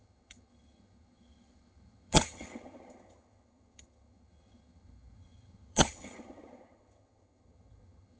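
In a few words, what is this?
pistol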